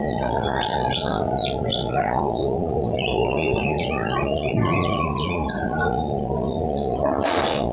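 Small birds chirping, many short, quick chirps overlapping, over a steady low background noise. About seven seconds in there is a brief, louder noisy burst.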